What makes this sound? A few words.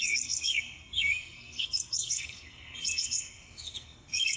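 animal calls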